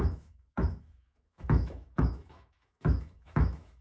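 Basketball dribbled hard against the floor during a dribbling drill: six sharp bounces, coming in a short-long rhythm, with about half a second and then about a second between them.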